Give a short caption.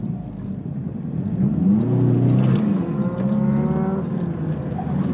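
Mazdaspeed3's turbocharged 2.3-litre four-cylinder heard from inside the cabin: it runs steadily.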